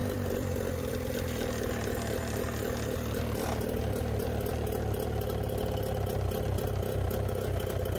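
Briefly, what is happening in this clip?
Mercury 25 hp outboard motor running with its cowling off.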